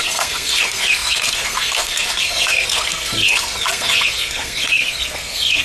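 Chicks peeping, a steady run of short, high chirps that fall in pitch, several a second. Scattered wet clicks and squelches come from hands rubbing salted catfish pieces in a pot.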